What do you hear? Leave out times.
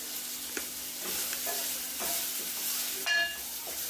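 A wooden spoon stirs onions frying in an aluminium pot, with a faint sizzle and small scrapes and clicks.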